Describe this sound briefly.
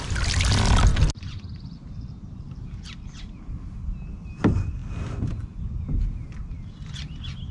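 Water sloshing and splashing against a fishing kayak while a hooked fish is played to the net.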